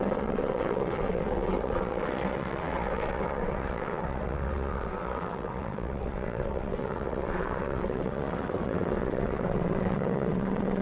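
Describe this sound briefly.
Lockheed Super Constellation's four Wright R-3350 radial piston engines droning at climb power just after takeoff.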